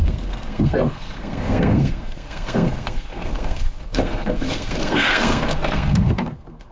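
Footsteps squelching through wet mud, about one heavy step a second, that stop near the end, with rain and wind noise on the microphone.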